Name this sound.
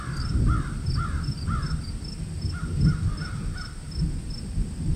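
crow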